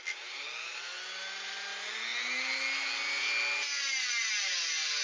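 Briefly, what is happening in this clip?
Dremel rotary tool on a flex shaft with a small abrasive cut-off wheel, cutting metal.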